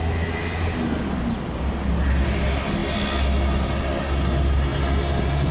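Outdoor city street ambience: a steady low rumble of traffic, with a few faint, short, high bird chirps.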